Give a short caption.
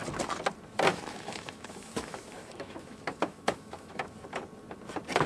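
Heavy power cable being pulled and gathered by hand, rubbing and scraping with irregular clicks and knocks as it hits the vehicle.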